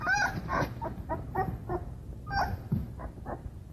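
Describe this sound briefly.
Very young Great Pyrenees–Akbash puppies whimpering and squeaking in bouts of short, high cries, with rustling from the puppies shifting on their rug.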